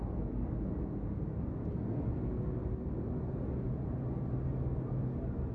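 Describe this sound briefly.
Steady low outdoor rumble with a faint hum running through it, without sudden events.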